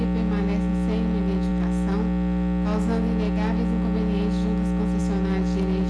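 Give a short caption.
Loud, steady electrical mains hum in the microphone and sound-system feed: a low, unchanging buzz with many overtones that does not vary.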